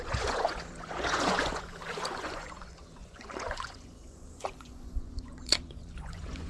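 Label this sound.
wind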